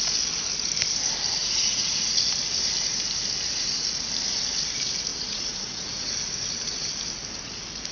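Frying pan sizzling on a campfire: a steady, high hiss that slowly eases off near the end.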